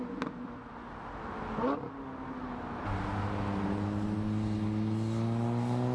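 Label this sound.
car engine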